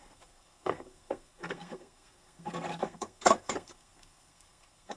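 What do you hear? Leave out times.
Irregular workshop handling sounds: pieces of pallet wood and tools knocked, set down and rubbed.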